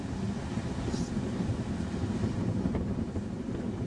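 Strong wind buffeting the camera microphone in a steady low rumble, over the wash of breaking surf.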